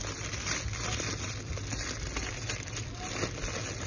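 Clear plastic wrapping crinkling and crackling as hands pull it open and handle it, in a dense run of small crackles.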